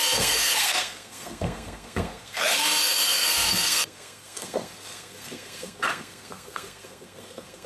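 Power drill boring screw holes into a PVC door for a magnetic door contact: two short runs of about a second and a second and a half, each spinning up to a steady whine and stopping abruptly, followed by a few light handling knocks.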